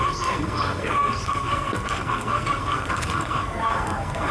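Chickens clucking and small birds chirping, with a few light clicks.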